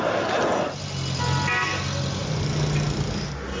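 Crowd noise, then from about a second in, city street traffic: engines running and a car horn giving a brief burst of short toots.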